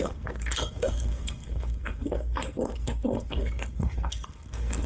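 Close-miked chewing of grilled beef short rib (udae galbi), heard as a run of short, irregular mouth clicks and smacks.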